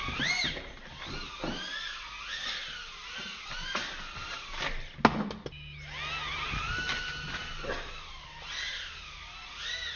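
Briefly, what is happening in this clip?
Tiny Whoop micro quadcopter's motors whining, the high pitch rising and falling as the throttle is blipped up and down.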